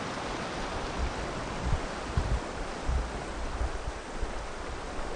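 Swollen monsoon river rushing over rocks in rapids, a steady loud roar of water. A few low rumbling thumps come through between about one and a half and four seconds in.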